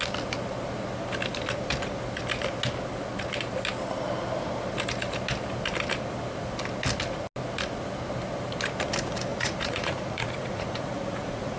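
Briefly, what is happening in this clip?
Computer keyboard typing: irregular clusters of key clicks with short pauses between them, over a faint steady hum.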